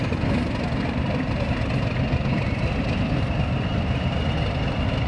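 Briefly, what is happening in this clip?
Diesel engine of the Class 31 locomotive D5830 running steadily as the train draws away.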